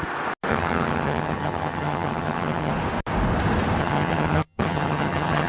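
Steady road and engine noise heard from inside a moving car, broken three times by brief cuts to silence.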